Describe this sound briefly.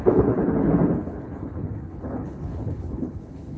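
A roll of thunder rumbling over steady rain.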